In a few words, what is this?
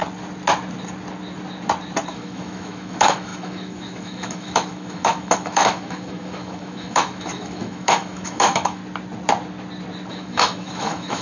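toy truck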